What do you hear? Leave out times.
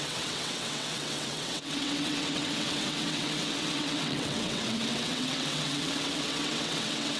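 Heavy ring rolling mill running as it rolls a red-hot forged steel shell.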